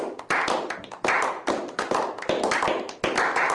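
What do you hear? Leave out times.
A small group of people slow-clapping.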